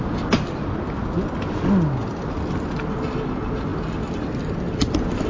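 Electric cargo bike rolling off over paving against steady city traffic noise, with a faint rub from the front mudguard touching the tyre and a couple of sharp clicks, one about half a second in and one near the end.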